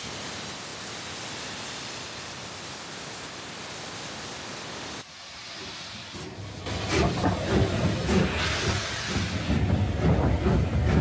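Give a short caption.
Steam hissing steadily from the front of a Bulleid Battle of Britain class steam locomotive, with two short breaks.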